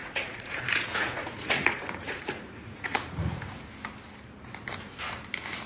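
Irregular rustling, crinkling and light taps of fiber optic one-click cleaners in plastic sleeves and their cardboard boxes being handled and set down on a table.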